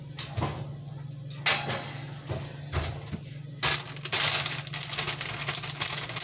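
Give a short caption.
Kitchen handling sounds as food is dished up: a few sharp knocks of cookware and utensils.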